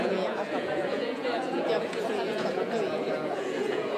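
Crowd chatter: many people talking at once, their overlapping voices forming a steady babble as a standing crowd mingles in a room.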